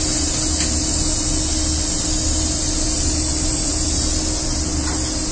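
Steady hiss over a low hum that swells and fades about once a second, with a faint steady tone: the running noise of machinery.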